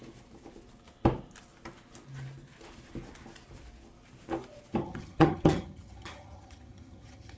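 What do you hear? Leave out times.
Decks of Magic: The Gathering cards being shuffled by hand, with scattered sharp knocks as the decks are handled against the table.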